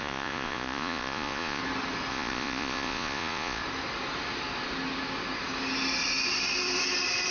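Electric passenger train moving along a station platform, its rumble growing and a high electric whine of several tones building from about five and a half seconds in.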